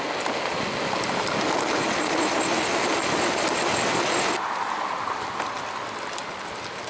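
Bicycle riding downhill on asphalt: steady tyre and wind noise with scattered clicks and rattles from the bike. The noise drops suddenly about four and a half seconds in.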